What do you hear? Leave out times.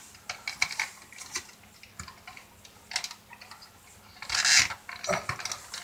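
Small clicks and rustling of stiff electrical wires and wire connectors being handled and pushed up into a ceiling electrical box.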